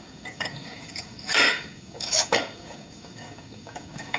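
Sharp metallic clinks and taps, the loudest about one and a half seconds in and a quick pair soon after, as a piston with new rings and its connecting rod are dropped through a tapered ring-compressor sleeve into a cylinder of a Honda D15B7 engine block.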